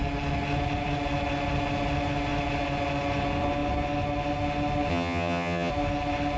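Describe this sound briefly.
RC model plane's motor and propeller droning steadily at a near-constant pitch, heard from the onboard camera, with wind rumbling over its microphone.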